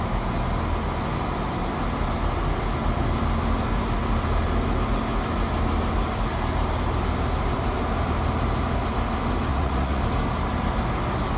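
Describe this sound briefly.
CAF two-car diesel multiple unit idling at the platform.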